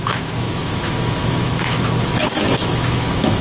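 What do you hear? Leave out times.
Sharp little clicks and light clatter of small tools and parts being picked up and handled on a workbench.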